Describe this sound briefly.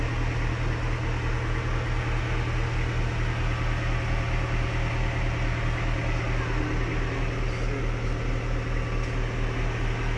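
A diesel engine idling close by, a loud, steady low hum with a regular throb, heard from inside a narrow-gauge train coach.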